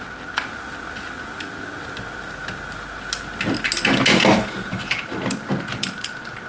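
A precision screwdriver and fingers clicking and scraping against the plastic housing and wiring of an opened shaver cleaning station. A short cluster of clicks and scrapes comes about three and a half seconds in, then a few light ticks. A faint steady high whine sits underneath.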